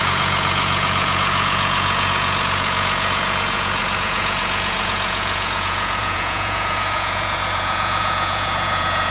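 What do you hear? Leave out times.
New Holland TM190 tractor's six-cylinder turbodiesel idling steadily, with a faint whine over the low engine note.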